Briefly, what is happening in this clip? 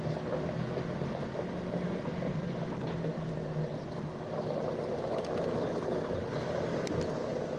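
Caterpillar TH407 telehandler's diesel engine running and revving as it manoeuvres.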